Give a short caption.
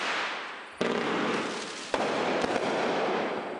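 Insane Asylum consumer fireworks cake firing a long volley of aerial shots.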